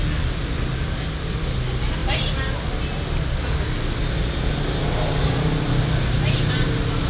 Zhongzheng Rd., Shengang Township - in the park
in the park, Traffic sound, Children's play area
Shengang Township, Changhua County, Taiwan, February 2017